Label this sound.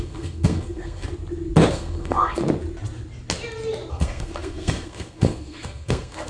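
footsteps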